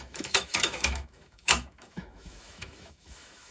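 Plastic embroidery hoop being slid and clipped onto the metal hoop-holder arms of a Brother Entrepreneur Pro X embroidery machine: a run of clicks and clacks over the first two seconds.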